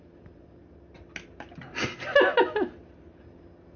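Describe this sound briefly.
Cat meowing.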